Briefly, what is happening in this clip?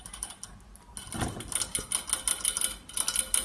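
A young rabbit gnawing on a metal rod in its cage: a fast run of scraping, clicking teeth-on-metal sounds in bouts broken by short pauses.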